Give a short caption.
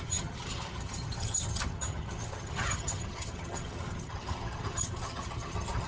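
ASEA-Graham elevator car running in the shaft with a steady low rumble and scattered clicks and rattles.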